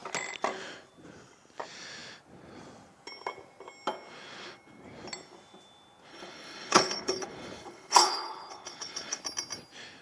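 Metal transaxle parts clinking, knocking and scraping as the input shaft and gear are set into the transaxle housing, several strikes ringing briefly. The two loudest knocks come about seven and eight seconds in.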